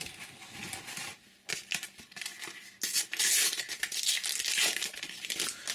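A Panini sticker packet being torn open, its wrapper crinkling, loudest and densest in the second half. Before that, light rustling and clicks from stickers and packets being handled.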